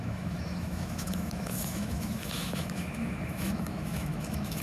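Scattered light clicks and scratches from a golden retriever puppy moving on wooden deck boards, its claws tapping the wood as it gets up and sniffs about, over a steady low background hum.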